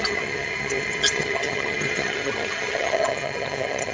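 Steady hum with several whining tones from a running homemade incubator, with scattered faint crackles of protective plastic film being peeled off its ACP cover panels.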